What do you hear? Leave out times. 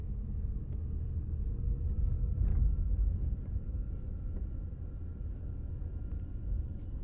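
Car engine and road noise heard from inside the cabin while driving: a steady low rumble.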